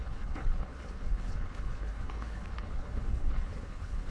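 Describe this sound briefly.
Low, steady rumble of street traffic, with a few sharp clicks and knocks scattered through it.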